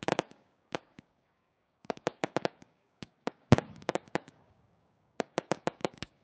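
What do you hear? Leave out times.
Fireworks display: launch thumps and aerial bursts going off as sharp bangs, first in scattered clusters with short gaps.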